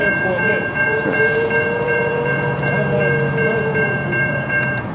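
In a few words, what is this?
crossing bell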